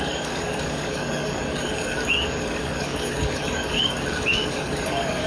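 Coquí frogs calling: short rising chirps, one or two a second, over a steady low background noise.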